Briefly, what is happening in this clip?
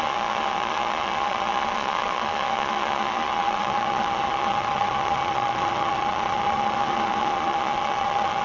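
Bridgeport Series 1 variable-speed milling machine running.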